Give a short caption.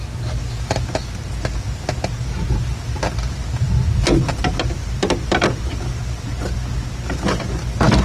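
Hand-handling noise of twine being knotted onto a stiff wire and the wire worked through a hole in a boat's gunwale: scattered light clicks and taps.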